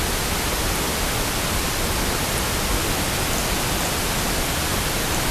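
Steady hiss of recording background noise, even and unchanging, with no distinct sound events.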